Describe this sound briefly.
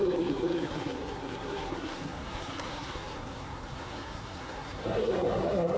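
Dark ambient soundscape.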